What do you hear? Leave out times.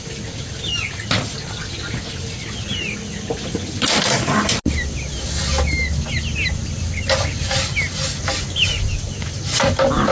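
Sharp knocks and cracks of a machete chopping and splitting bamboo.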